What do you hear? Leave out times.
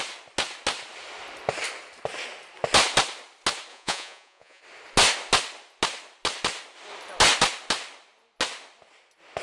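Pistol gunfire.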